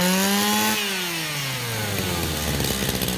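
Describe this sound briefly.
Mitsubishi TL23 23cc two-stroke brush-cutter engine idling on a test run.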